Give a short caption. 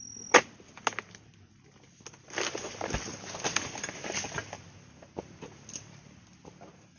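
Oil palm harvesting chisel (dodos) on a long pole striking and cutting into the base of an oil palm's fronds and fruit-bunch stalks: about half a dozen sharp knocks at irregular intervals.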